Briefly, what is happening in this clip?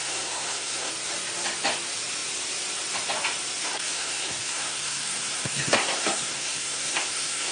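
Steady workshop hiss with a low hum underneath, broken by scattered light taps and knocks of wood being handled as glue is run along a pine frame and a board is set into it.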